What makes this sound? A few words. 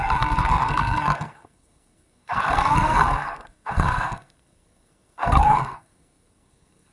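RC truck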